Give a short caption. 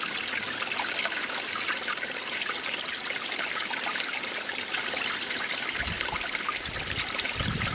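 Spring water gushing out of bedrock and trickling over rocks, a steady, continuous flow.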